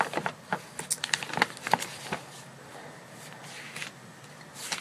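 Pages of a thick paper catalog being turned and handled: a run of crisp paper rustles and flaps, a quieter pause about halfway, then more rustling near the end.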